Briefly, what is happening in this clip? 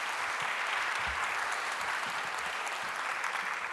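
Large audience applauding.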